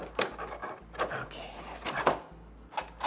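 Clear plastic blister packaging of an action figure being handled, crinkling and crackling in several short bursts, with a brief plastic squeak near the end.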